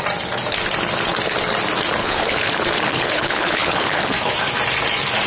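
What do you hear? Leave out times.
Battered chicken breasts deep-frying in hot oil: a steady dense crackling and bubbling. The coating is frying crisp.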